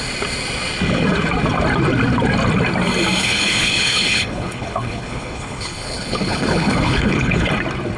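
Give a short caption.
Scuba regulator breathing heard underwater.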